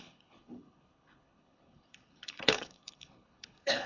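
A few scattered sharp clicks and taps: one at the start, a small cluster about two and a half seconds in that holds the loudest click, and another near the end.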